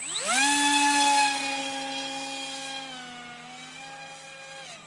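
Electric motor and propeller of a radio-controlled model plane spinning up to full throttle at hand launch in a quickly rising whine, then holding a steady whine that grows fainter as the plane climbs away. The pitch dips about three seconds in and drops again near the end as the throttle is eased.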